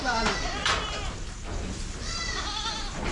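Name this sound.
goat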